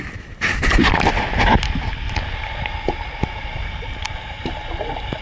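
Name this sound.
water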